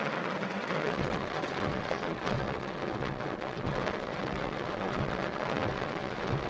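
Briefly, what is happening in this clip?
Heavy rain beating on a car's windshield and roof, heard from inside the car.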